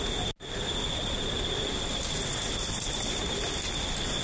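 Steady, high-pitched drone of insects in the forest, faint, with a few small rustles; the sound cuts out completely for a moment just under half a second in.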